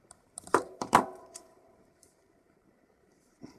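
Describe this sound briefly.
Small side cutters snipping through clear heat-shrink plastic on a circuit board.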